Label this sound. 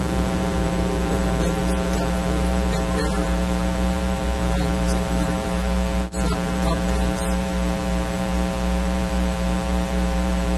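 mains hum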